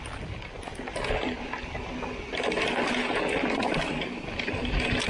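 Mountain bike riding fast down a stony dirt trail: tyres crunching over gravel and rocks, with a stream of clicks and rattles from stone strikes and the bike itself, busiest in the second half. A rapid buzz from the rear hub's freewheel comes and goes as the rider coasts.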